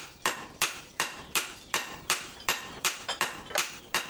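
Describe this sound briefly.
Hammers striking red-hot disc-plough steel on a steel-post anvil.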